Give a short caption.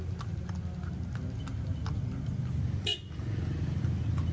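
Hooves of a cart horse clip-clopping on asphalt over the steady low rumble of car engines in slow traffic.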